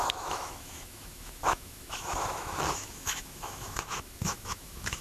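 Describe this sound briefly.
Long acrylic nails tapping and scratching on the cover of an eyeshadow palette, close to the microphone: many quick, irregular taps with short scratchy strokes between them.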